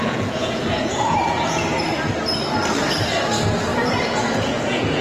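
Futsal match play in a large indoor hall: scattered ball kicks and bounces and players' shoes on the hard court, with brief high squeaks and distant voices, all echoing.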